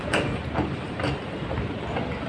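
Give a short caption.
Close-up mouth sounds of a person chewing food: irregular wet clicks and smacks.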